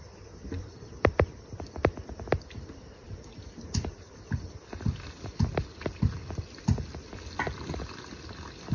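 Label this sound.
machete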